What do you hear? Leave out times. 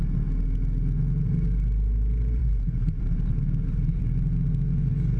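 A vehicle driving along a road: a steady, loud low rumble of engine and road noise, unchanging throughout.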